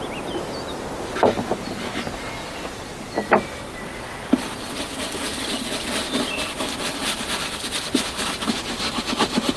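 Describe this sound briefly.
Leather boots being polished by hand, with steady rubbing strokes over the leather and a few sharp knocks.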